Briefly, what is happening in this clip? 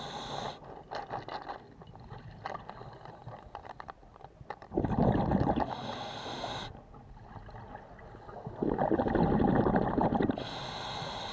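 Scuba diver breathing through a regulator underwater.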